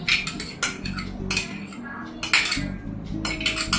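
A steel spoon clinking and scraping against a bowl while stirring ghee, in a string of irregular clinks that crowd together near the end.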